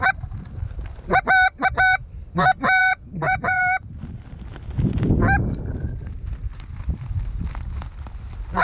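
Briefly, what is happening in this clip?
Canada goose honks and clucks: volleys of short, clear notes in quick runs.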